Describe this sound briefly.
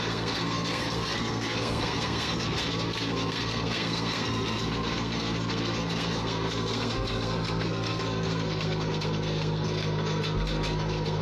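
Tractor diesel engine running steadily, powering a mounted post-hole auger rig.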